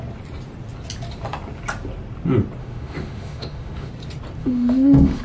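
People eating at a table: scattered small clicks and chewing sounds, with a short vocal sound about two seconds in and a brief hummed 'mmm' about four and a half seconds in.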